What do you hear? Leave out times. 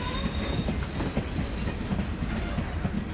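Passenger train running on the rails, a steady loud rumble of coaches and wheels.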